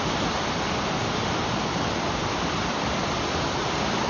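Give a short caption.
Fast mountain river rushing over rapids: a steady, even roar of churning whitewater.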